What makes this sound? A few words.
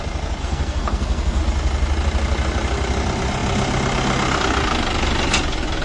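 vehicle engine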